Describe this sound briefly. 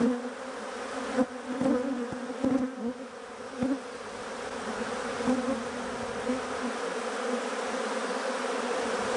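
Loud, continuous buzzing of a large mass of Africanized honey bees swarming over an opened hive. The drone wavers as individual bees pass close by.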